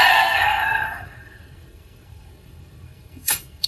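A long breathy sigh that fades out over about a second, then a single sharp click about three and a half seconds in.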